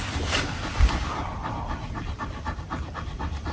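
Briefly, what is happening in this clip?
A dog panting softly in a quick, even rhythm.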